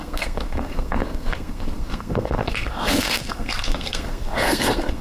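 Close-miked mouth sounds of eating a spoonful of cake: a run of quick wet clicks and crunches as it is bitten and chewed. There are two longer noisy bursts, about three and four and a half seconds in.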